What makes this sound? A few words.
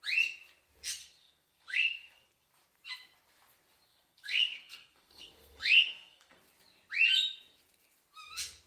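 parrot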